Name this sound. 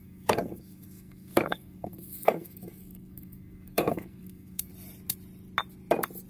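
mortar and pestle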